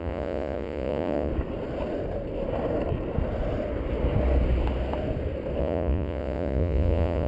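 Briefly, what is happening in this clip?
Longboard wheels rolling steadily over asphalt, a continuous rumbling roll with no breaks.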